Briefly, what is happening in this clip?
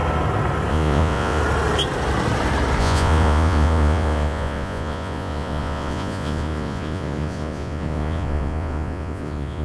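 Diesel dump truck approaching on a gravel road and passing close by.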